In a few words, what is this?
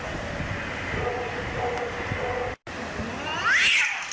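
cat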